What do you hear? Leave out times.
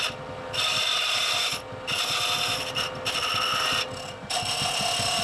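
A carbide lathe tool cutting a shallow kerf into a small wooden toy wheel spinning on a wood lathe.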